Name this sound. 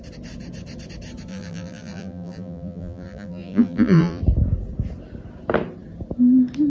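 marker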